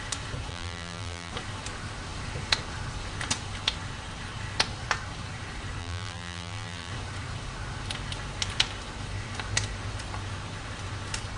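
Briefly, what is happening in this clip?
Burning firewood crackling: irregular sharp pops and snaps over a steady hiss.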